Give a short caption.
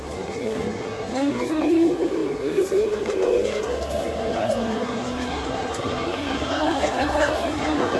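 Turin Metro VAL rubber-tyred automatic train heard from inside the car.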